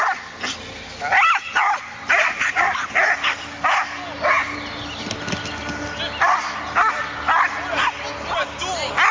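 A dog barking and yipping repeatedly in short high-pitched calls, in clusters of several at a time.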